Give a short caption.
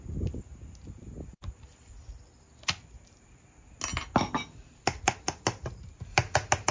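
Metal fork stabbing repeatedly into a raw sirloin steak.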